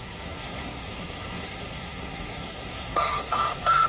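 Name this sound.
phone keypad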